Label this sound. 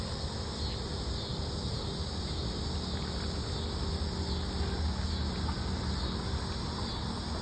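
cicada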